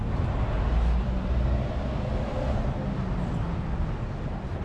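Street traffic: a car's engine running as it drives through the intersection and away, over a steady low rumble of city noise.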